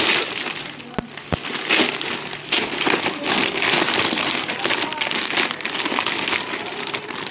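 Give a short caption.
Clear plastic parcel wrapping crinkling and rustling as hands pull it open, in irregular bursts with a few short pauses.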